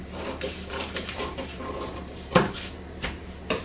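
Paper pattern sheets being handled and rustled on a table, with a sharp click about two and a half seconds in and a smaller one near the end.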